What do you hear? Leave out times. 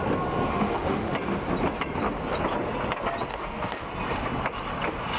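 EMD GP7 diesel locomotive with a 16-cylinder two-stroke engine, running as it approaches and passes at close range.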